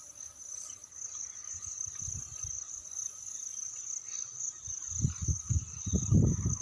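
Insects trilling steadily at a high pitch. In the last few seconds, louder irregular low rumbling on the microphone covers it.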